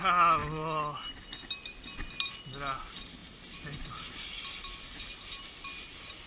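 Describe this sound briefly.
Footsteps and rustling through tall dry grass and brush, with scattered light clinks and knocks.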